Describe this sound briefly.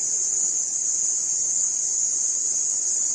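A steady, high-pitched insect chorus: one shrill, unbroken drone that holds level throughout.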